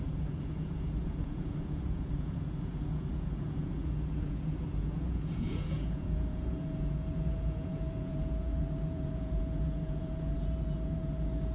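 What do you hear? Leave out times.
Cabin rumble of a Boeing 777-200ER taxiing, heard from a window seat over the wing, its Rolls-Royce Trent 892 engines giving a steady low drone.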